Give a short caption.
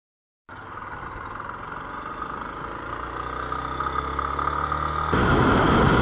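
Motorcycle engine running while riding, its pitch slowly rising as it picks up speed.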